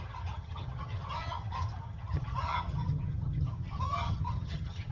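Chickens clucking in short, repeated calls, with a low rumble underneath that grows louder about two seconds in.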